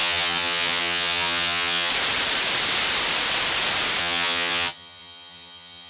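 Steady hiss of static from a cheap lavalier microphone's feed while its wearer walks away from the camera to test its range, cutting off suddenly about four and a half seconds in.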